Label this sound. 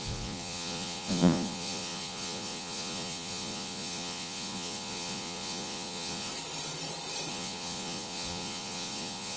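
coffee roaster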